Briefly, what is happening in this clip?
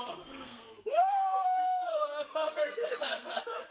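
Excited shouting and yelling from two men.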